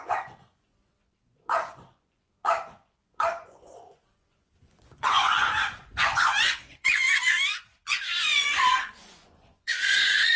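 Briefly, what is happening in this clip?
A small dog barking.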